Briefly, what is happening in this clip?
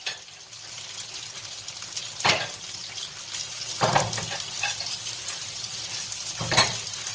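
Tofu sizzling steadily as it shallow-fries in oil in a frying pan. About seven sharp clanks of dishes and utensils being washed break in at uneven intervals.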